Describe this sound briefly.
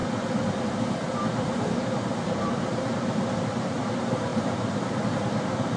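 Amtrak Pacific Surfliner passenger train in motion, heard from inside the passenger car: a steady rumble of the wheels on the rails with a thin steady hum.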